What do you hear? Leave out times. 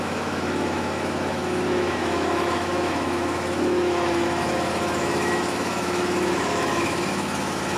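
Scag Tiger Cat zero-turn mower engine running steadily while the mower is maneuvered and turned around.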